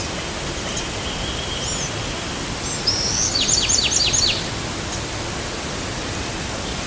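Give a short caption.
Dawn chorus over a steady hiss.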